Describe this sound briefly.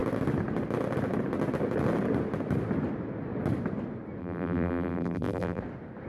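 Fireworks display.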